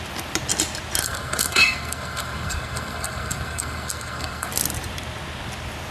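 Screwdriver tightening screws through a steel speaker mounting bracket: scattered small metallic clicks and ticks, with one sharp metal click about one and a half seconds in that rings briefly.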